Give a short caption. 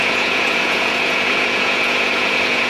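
Steady, unchanging hum and hiss of running aquarium equipment, with no breaks or separate events.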